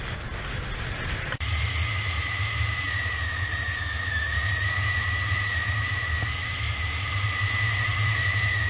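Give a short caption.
Wind rushing over a camera microphone in paraglider flight, a steady low rumble.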